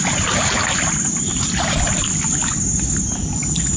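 Water splashing and sloshing as legs wade through knee-deep water, strongest in the first second, with a single thump about two seconds in.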